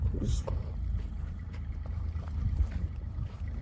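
Wind buffeting the microphone outdoors: a steady low rumble with a few faint clicks.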